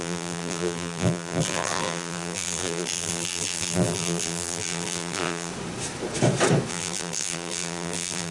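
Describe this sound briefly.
Light plastic clicks, taps and scraping as a small plastic spoon scoops and spreads candy powder in the moulds of a plastic candy-kit tray. The clicks come irregularly, with a few longer stretches of scraping.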